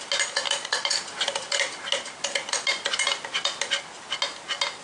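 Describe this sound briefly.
Metal spoon stirring inside a glass jar, clinking against the glass as it breaks up frozen goat milk and caustic soda crystals to melt them together. A few separate clinks come first.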